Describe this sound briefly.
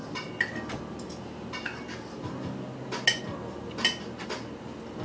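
Metal tongs clinking against a ceramic plate as asparagus spears and greens are set down on it: a string of sharp clinks with a short ring.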